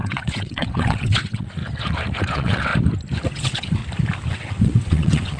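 Wet scraping and splashing as small fish are rubbed by hand against a wet rock to clean them, in many quick irregular strokes, with wind rumbling on the microphone.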